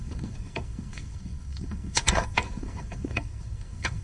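Flat screwdriver prying at a gas hood strut's upper end fitting, giving scattered small metal clicks and scrapes, with a cluster of them about two seconds in, over a steady low rumble.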